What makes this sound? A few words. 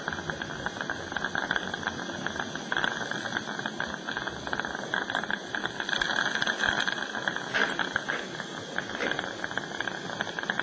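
hiss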